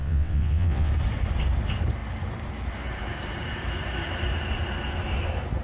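Wind buffeting the microphone, a low uneven rumble. A faint steady high whine joins about halfway through and stops just before the end.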